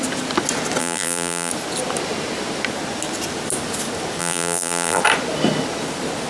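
Light metallic clicks and ticks from the steel tension discs of an industrial sewing machine as they are handled and turned in the fingers. One sharper click comes about three and a half seconds in, and a short cluster of clicks just before six seconds.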